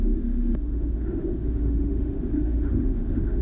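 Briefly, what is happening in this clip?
Boat outboard motor running steadily at low trolling speed, a constant low rumble and hum.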